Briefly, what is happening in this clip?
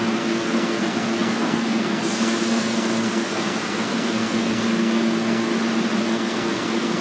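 Steady machinery hum in a subway station: two low tones held under an even hiss, with no distinct events.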